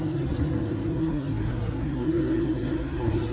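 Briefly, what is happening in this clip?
Alexander Dennis Enviro200 single-deck bus heard from inside the saloon while driving. Its engine note climbs slowly and drops back at each automatic gear change.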